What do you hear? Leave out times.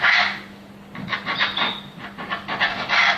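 A knife drawn repeatedly through risen dough, each cut scraping across the metal worktop.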